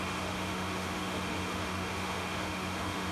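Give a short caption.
Circular sawmill running with a steady machine drone, its large toothed blade cutting through a big log in two passes.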